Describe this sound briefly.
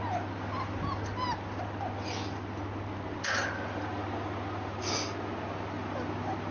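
A litter of Labrador puppies whimpering and yipping together.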